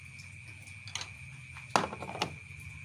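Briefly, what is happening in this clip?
Hard plastic clicking and clacking as the door-switch cover and trim pieces of a washing machine's control panel are pulled off and set down by hand.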